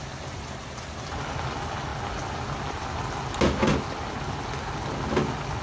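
Stew of crab, ground pork and bottle gourd simmering in a wok: a steady bubbling hiss that grows a little about a second in. Two sharp clicks come a little past the middle.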